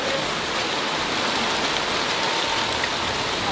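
Steady heavy rain falling.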